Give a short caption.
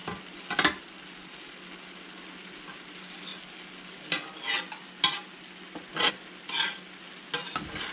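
Diced vegetables and meat sizzling in a frying pan, with a metal spatula scraping and clacking against the pan as the food is stirred.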